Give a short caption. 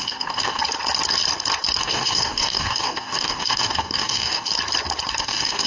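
A small waterfall in a mountain stream pouring straight onto the camera, heard up close as steady, dense splashing and crackling, mostly high-pitched with little low rumble.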